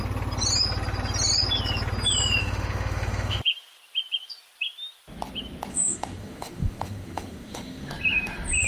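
Small electric motor of a toy tractor whirring steadily for about four seconds, then cutting off suddenly; birds chirp throughout. After a short gap come scattered light clicks.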